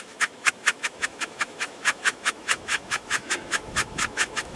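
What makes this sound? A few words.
sifter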